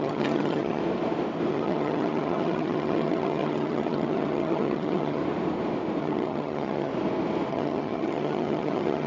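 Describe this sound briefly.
Car travelling at road speed: a steady, even rush of tyre and wind noise with no change in pace, with a few faint ticks.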